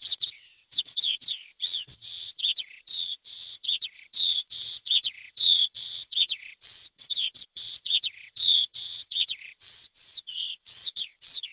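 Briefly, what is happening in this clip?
Eurasian skylark singing: a long, unbroken stream of quick, high chirps, trills and slurred warbling notes.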